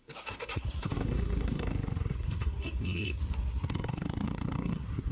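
Royal Enfield Scram 411 single-cylinder engine starting up about half a second in, then running with a steady low thump as the motorcycle rides off.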